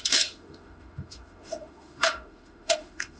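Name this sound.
hand tools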